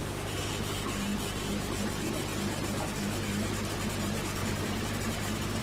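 Hornby R369 class 37 OO gauge model locomotive's motor bogie running slowly along the track: a faint steady hum with a fine, rapid rattle of gears, sounding like a tractor. It is running less smoothly than hoped, and the owner notes a gear running very close to the back of the pinion.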